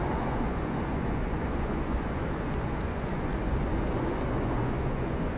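AREX airport express train running, heard from inside the carriage: a steady rumble of the train in motion, with a quick run of faint high ticks about halfway through.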